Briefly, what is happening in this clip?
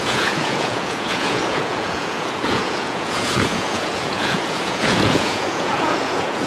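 River rapids rushing steadily, with a few short splashes as a packraft is paddled through the white water.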